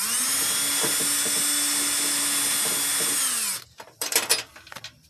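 Cordless drill with a wire-wheel brush spinning up, running steadily for about three and a half seconds while it scrubs a battery cable terminal, then winding down and stopping. A few sharp clicks and knocks follow as the tools are handled.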